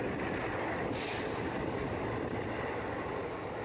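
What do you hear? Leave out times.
Two-car Hitachi RHN diesel multiple unit pulling out and passing close by.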